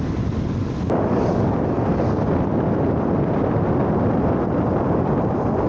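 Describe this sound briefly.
Wind buffeting a phone's microphone on a moving motorcycle, a loud steady rush mixed with the bike's riding noise.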